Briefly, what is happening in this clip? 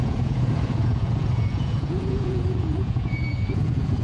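Motorcycle engine running as it creeps along in slow traffic: a steady low rumble, its note wavering up and down with the throttle, with short high chirps now and then.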